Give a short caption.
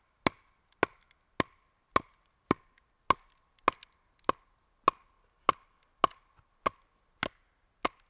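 Wooden baton knocking on the spine of a knife blade, driving it down through a short piece of firewood to split it (batoning).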